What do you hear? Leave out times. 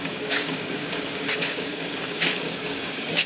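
PKP class Pt47 2-8-2 steam locomotive working a passenger train past at speed, with a steady rhythm of exhaust chuffs over constant steam hiss.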